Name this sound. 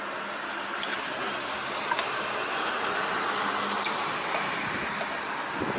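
tools on metal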